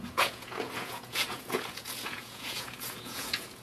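Irregular short scuffs and clicks, about one or two a second: footsteps on gravel and hands working the engine block as it is set in the car.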